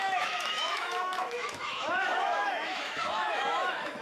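Several people shouting at once from around a kickboxing ring, overlapping calls that run on without a break.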